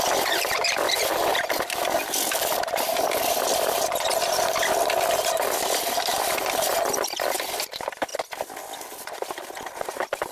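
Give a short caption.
Scratchy hand rubbing and scraping strokes on the surface of an interior door, as prep on its filled patches.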